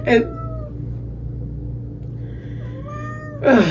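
Domestic tabby cat meowing while being held, with faint drawn-out meows about half a second in and again near the end.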